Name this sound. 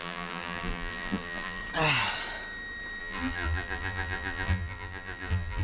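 car engine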